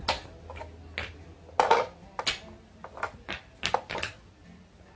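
Wooden alphabet blocks clacking and knocking against each other and the table as they are picked up and stacked: a dozen or so irregular sharp knocks, the loudest about two seconds in.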